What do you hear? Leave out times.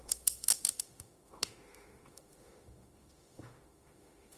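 Plastic LEGO bricks clicking and clattering as they are handled and pressed together. Irregular sharp clicks.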